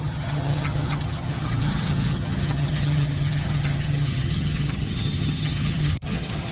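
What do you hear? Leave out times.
Flat rice noodles and bean sprouts sizzling in a hot wok over a charcoal fire, a steady dense hiss with a low hum underneath.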